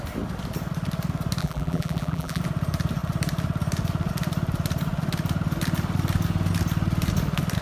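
A vehicle engine running steadily at low speed, with the hooves of a pair of trotting oxen clopping on the asphalt as scattered sharp clicks.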